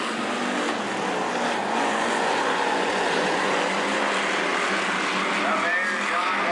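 A pack of hobby stock race cars running laps on a dirt oval, their engines a loud, steady din of several cars at once.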